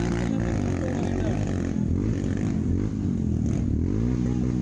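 Motorcycle engines running and being revved, their pitch rising and falling several times.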